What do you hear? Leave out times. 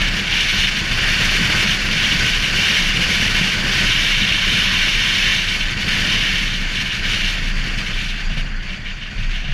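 Steady wind rush and road noise on a camera mounted outside the front of a moving car, with a low rumble underneath.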